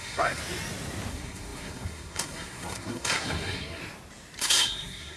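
Movie hand-to-hand fight: a short grunt near the start, then several hard hits and thuds over a steady low rumble.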